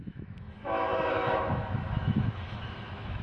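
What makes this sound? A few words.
train horn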